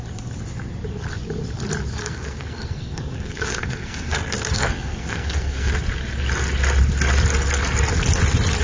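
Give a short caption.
Water poured into a plastic tub, splashing and bubbling as it fills.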